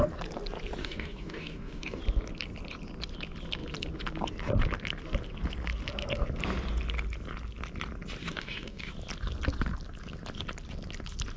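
Three tabby cats chewing and lip-smacking wet cat food chunks close up, a quick run of small wet clicks and smacks. A sharp thump about four and a half seconds in is the loudest sound, with a smaller one just after the start.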